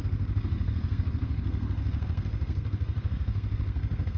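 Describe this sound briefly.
Quad bike (ATV) engine running under load on a rough, rocky climb.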